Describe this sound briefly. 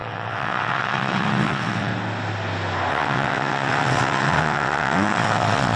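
Porsche Panamera Turbo S's twin-turbo 4.0-litre V8 driven on a track, getting louder as the car approaches and passes. The engine note dips and rises with the throttle in the corners, over the noise of the tyres on the asphalt.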